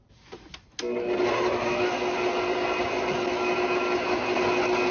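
Electric stand mixer switched on about a second in, its motor then running steadily with a constant hum while the dough hook turns in a bowl of flour.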